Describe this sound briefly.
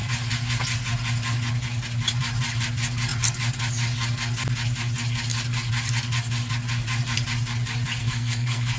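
Electric ceiling fan running with a steady low hum, with scattered small clicks and taps throughout.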